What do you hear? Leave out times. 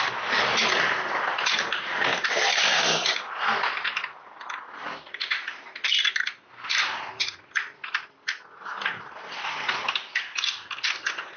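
Irregular clicks, taps and scrapes of a plastic snail-type car horn and its metal bracket and spade terminals being handled and fitted into place.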